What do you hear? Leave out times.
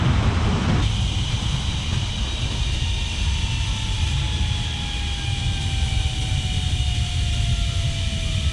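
Zip-line trolley running along the steel cable, with wind rushing over the helmet camera's microphone. A thin whine from the trolley's pulleys falls slowly in pitch as the rider slows toward the landing platform.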